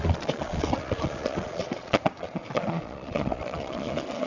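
Several people running on pavement: a quick, irregular patter of footfalls, with a sharper knock about two seconds in.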